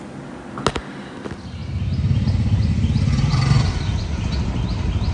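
A sharp click about a second in, then a steady low rumbling outdoor noise with a short high chirp repeating a few times a second.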